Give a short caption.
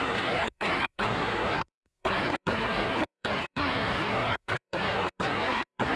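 Loud static hiss from a corrupted, garbled recording, chopped into irregular stretches by sudden dropouts to silence.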